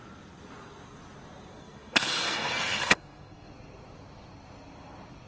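A .177 break-barrel air rifle firing: a sharp crack about one and a half seconds in, about a second of loud rushing noise, then a second sharp crack that ends it abruptly.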